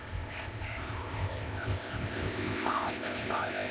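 Stock cars running past on the oval at slow caution speed, the engine noise swelling as the pack comes by, with the track announcer's voice over the public-address system faintly mixed in near the end.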